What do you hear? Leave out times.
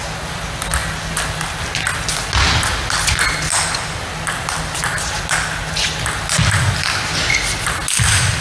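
A long table tennis rally.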